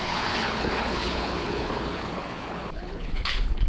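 A Volkswagen van driving past on a paved street: a steady hiss of tyres and engine that slowly fades. About three seconds in it gives way to wind buffeting the microphone.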